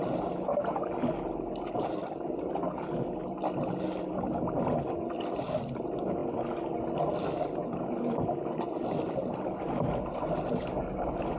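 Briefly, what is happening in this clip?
Sea water rushing and splashing along a fishing kayak's hull as it is paddled at speed over choppy water. Irregular sharper splashes come from the paddle strokes.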